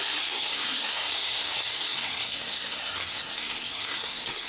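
Hot oil sizzling in a wok as wet chayote shoots drop in. The hiss surges right away, is loudest in the first second or so, then settles to a steadier sizzle with a few crackles.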